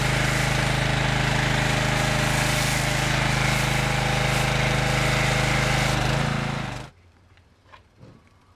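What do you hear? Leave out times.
Pressure washer running steadily with the hiss of a foam cannon spraying.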